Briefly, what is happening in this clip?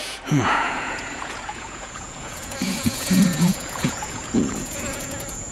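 Outdoor lakeside ambience of insects buzzing.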